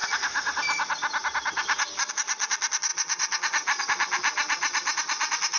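Common shelduck calling: a fast, unbroken cackling run of short calls, about ten a second, growing a little louder about two seconds in.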